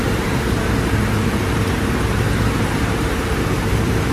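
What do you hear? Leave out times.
Steady city road traffic: a continuous low rumble of passing cars.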